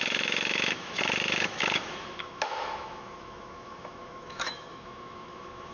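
Air-powered hydraulic pump of a Fisher Engineering BT1B bend tester running with a rapid, even pulsing as it bends a 3/16-inch welded test coupon. It stops about half a second in, and two short bursts follow. Later come two sharp metallic clicks as the bent coupon is handled.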